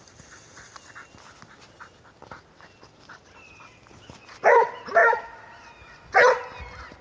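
Hog dog baying a wild hog: three loud barks, two in quick succession about halfway through and a third about a second later.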